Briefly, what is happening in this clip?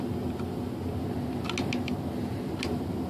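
Small sharp clicks and taps of needle-nose pliers and thin wire being worked against a composite tail fin.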